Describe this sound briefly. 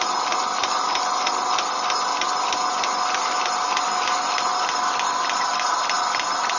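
Stuart S50 model horizontal engine running on compressed air, ticking over with an even, rapid beat of exhaust clicks over a steady hiss.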